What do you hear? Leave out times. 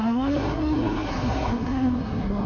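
Nissan 240SX drift car's turbocharged engine heard from inside the cabin, revving up through the gears on a test drive of a newly fitted twin-disc racing clutch.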